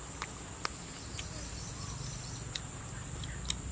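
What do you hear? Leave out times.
Steady high-pitched insect drone, with scattered sharp clicks and a few short crunchy noises of a person chewing grilled frog.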